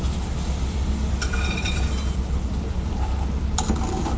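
A metal utensil clinking against cookware while fried french fries are lifted out of a pan of hot oil: two clinks with a short ringing tone, about one and a half seconds in and again near the end, over a steady low hum.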